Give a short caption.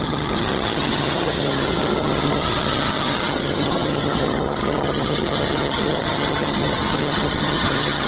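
Paramotor engine and propeller droning overhead under heavy wind buffeting on the microphone.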